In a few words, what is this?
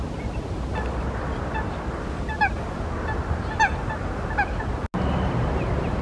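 waterbird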